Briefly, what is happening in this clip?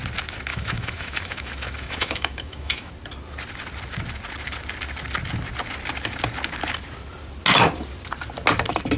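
Metal parts of an old Riga 12 two-stroke engine clinking and knocking as they are handled during disassembly: scattered sharp clicks.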